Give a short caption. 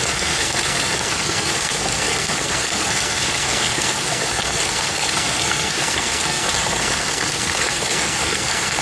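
Shallow spring-fed stream water running and trickling steadily.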